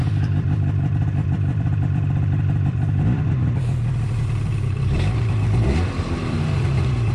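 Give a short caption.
Ski-Doo snowmobile engine running hard in deep snow, its pitch dipping and rising as the throttle is worked. The engine is on the verge of stalling, so the rider keeps revving it to stop it cutting out.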